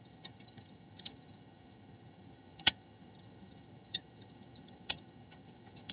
Sound of wood charcoal slow burning. very clean recording.